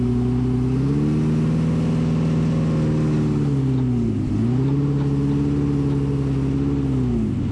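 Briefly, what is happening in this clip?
Engine of an FJ40 buggy heard from inside the vehicle, running at steady revs for most of the time.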